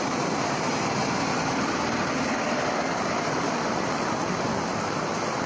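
Heavy rain pouring down onto a road and trees, a loud, steady hiss.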